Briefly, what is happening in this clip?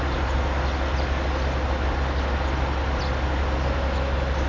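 KiHa 40 diesel railcar idling at a station platform: a steady low engine rumble.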